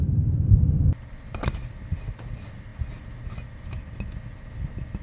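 A low rumble that cuts off about half a second in, then Foley of a glass filament light bulb being turned in its socket: a sharp click, followed by a run of small squeaky, rasping ticks of glass and metal threads, about two or three a second.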